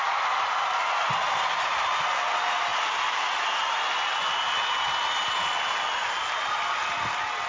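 Audience applause, an even clapping that slowly fades away.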